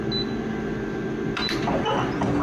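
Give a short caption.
Office multifunction copier humming while its touch panel gives short high beeps as settings are tapped.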